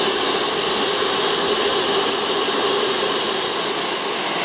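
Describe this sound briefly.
LSWR M7 class 0-4-4 tank steam locomotive standing and venting steam in a loud, steady hiss that does not pulse.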